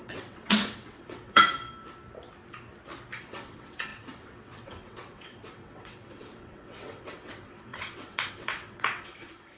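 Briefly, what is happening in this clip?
Chopsticks and spoons clicking and scraping against bowls while eating.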